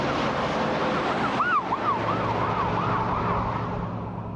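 Fast yelp siren on a truck speeding past, warbling up and down several times a second over loud tyre and road noise. About one and a half seconds in, as the truck goes by, the siren peaks and its pitch drops: the Doppler effect. The siren then fades until the sound cuts off suddenly near the end.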